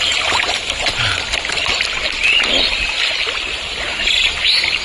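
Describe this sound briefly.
Splashing and squelching in shallow watery mud as hands dig and grab at fish, with the fish thrashing in the mud.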